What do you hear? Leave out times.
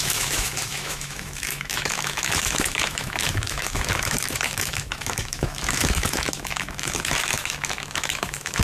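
Plastic bag being squeezed and crumpled by hand.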